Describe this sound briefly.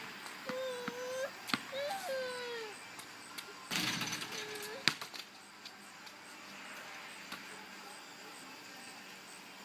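A basketball bouncing a few times on a concrete driveway.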